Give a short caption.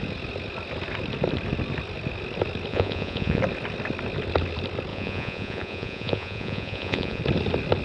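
Mountain bike rolling fast down a rough gravel and dirt trail: tyres crunching over loose stones, with frequent sharp knocks and rattles from the frame and chain as it hits rocks and ruts.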